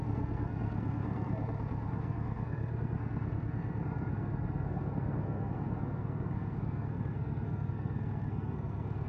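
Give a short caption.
Farm Pro 2420 compact tractor's diesel engine running steadily.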